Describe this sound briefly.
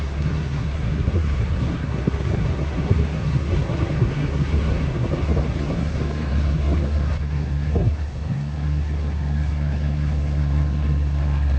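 Komatsu D20P bulldozer's diesel engine running with a steady low drone.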